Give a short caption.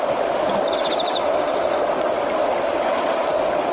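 Night chorus of crickets chirping in short repeated pulses over a steady hum.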